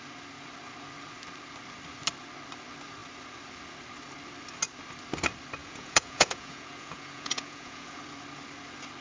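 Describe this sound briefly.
Occasional sharp clicks and taps of small metal parts and a screwdriver against an aluminium carburetor body as the venturis are fitted.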